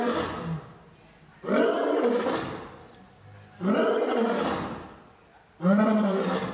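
Male lion roaring: four loud calls about two seconds apart, each starting abruptly and fading away.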